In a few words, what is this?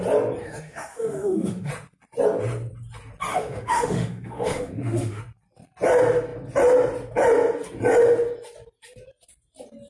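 dog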